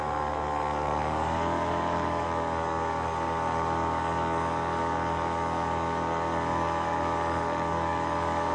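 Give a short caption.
Paramotor engine and propeller running steadily in flight.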